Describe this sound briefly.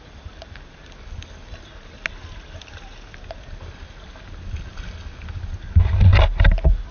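Small waves lapping close to the microphone, with scattered light drips and ticks, against a capsized whitewater kayak.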